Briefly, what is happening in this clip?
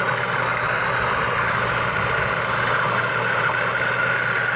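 Gas brazing torch burning with a steady hiss while copper refrigerant tubing is brazed.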